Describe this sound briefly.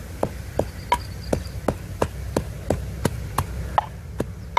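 Wooden pestle pounding garlic and spice paste in a clay mortar.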